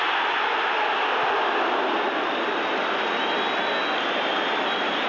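Football stadium crowd, a loud steady wash of massed voices with no single voice standing out; thin high whistle tones come in near the end.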